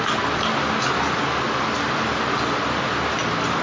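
A person chewing food with the mouth: a few short, wet smacks and clicks scattered through, over a steady background hiss.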